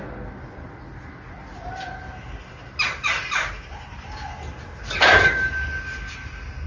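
Loaded barbell knocking against the steel hooks of a power rack as it is set up and unracked: a few light clicks, then one loud metal clank just before five seconds in that rings on for about a second.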